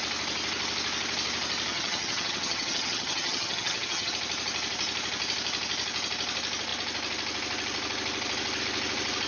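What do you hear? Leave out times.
Band sawmill running steadily, its blade sawing lengthwise through a teak log on the carriage.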